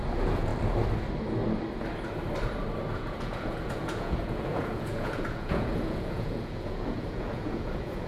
Maxvorstadt, Munich - in the Corner
walking out of the subway station, Sound from road construction